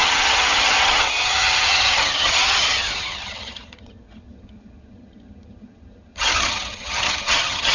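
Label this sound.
hammer drill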